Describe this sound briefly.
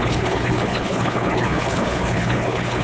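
Aquarium filter running: a faint, steady trickle of water with a low hum underneath.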